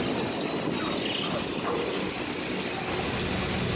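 A passenger riverboat's engine running with a steady low rumble while the boat is under way.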